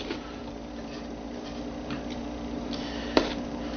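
Metal tongs handling cornmeal-coated fish fillets in a plastic shaker bowl, with faint clicks and one sharp click a little over three seconds in. A steady low hum runs underneath.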